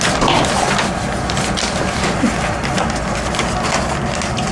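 A sheet of newspaper being handled: scattered crinkles and rustles of paper, with a louder rustle about half a second in.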